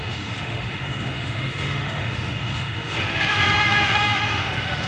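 HGMU-30 diesel locomotive approaching with a steady low rumble. About three seconds in it sounds its horn in one blast of about two seconds.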